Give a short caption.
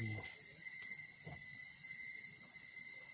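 Steady chorus of crickets trilling.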